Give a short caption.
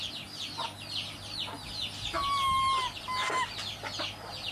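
Baby macaques giving faint short coos and whimpers, scattered through.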